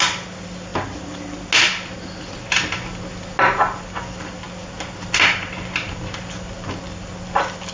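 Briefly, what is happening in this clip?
Sharp clicks and metallic clinks of a wristwatch being handled and strapped on, its leather strap buckled at the wrist.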